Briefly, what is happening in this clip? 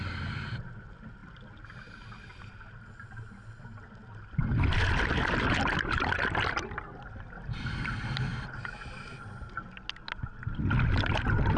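Scuba diver breathing through a regulator underwater.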